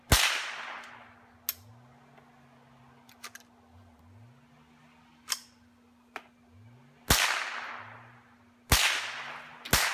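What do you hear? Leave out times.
Four shots from a Ruger 10/22 .22 rifle with a 3D-printed PLA receiver.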